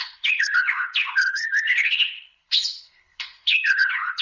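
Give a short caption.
White-rumped shama singing loudly in bursts.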